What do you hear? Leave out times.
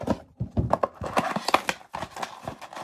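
Plastic shrink wrap and foil trading-card packs crinkling and tearing as a Panini Prizm blaster box is unwrapped and its packs pulled out and ripped open.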